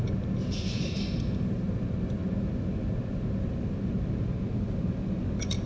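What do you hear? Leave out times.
Steady low rumble of a shop heater running, with a few light, scattered clicks and taps of hand tools on the valve train during a valve lash adjustment.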